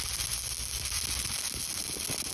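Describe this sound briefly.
Stick-welding arc crackling and sizzling steadily as a welding rod burns against steel pipe.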